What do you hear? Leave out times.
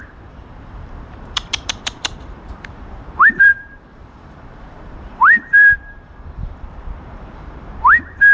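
Person whistling to call a cat.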